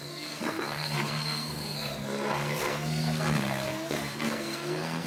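KDS Innova 700 radio-controlled helicopter in flight: a steady high-pitched whine over a low rotor hum, the whine wavering slightly in pitch as it manoeuvres.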